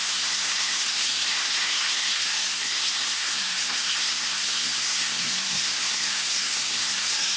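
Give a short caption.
Masala-marinated fish shallow-frying in hot oil in an iron pan.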